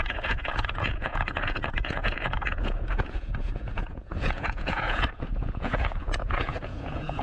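Running footsteps on a paved path, quick and close, over a low wind rumble on the microphone.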